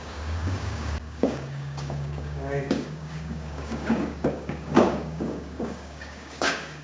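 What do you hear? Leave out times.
Plastic car bumper cover and its push clips being fitted by hand: scattered knocks and clicks as the panel is worked and clips are pressed into place.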